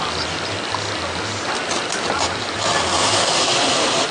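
Craft knife blade drawn along a ruler through paper-faced foam board: a faint scratchy hiss for about a second and a half in the second half, ending in a sharp click.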